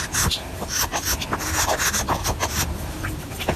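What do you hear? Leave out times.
Stainless Morakniv knife shaving wood off the corners of a small wooden lure body.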